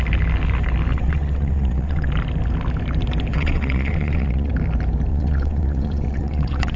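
Fishing boat's engine running with a steady low drone, overlaid by light fast ticking from a baitcasting reel being wound in.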